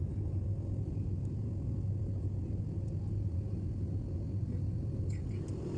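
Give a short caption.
Airliner cabin noise from a window seat during the climb after takeoff: a steady, loud rumble of jet engines and airflow.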